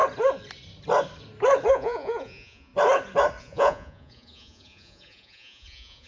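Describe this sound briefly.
Dogs barking repeatedly in bursts of several barks.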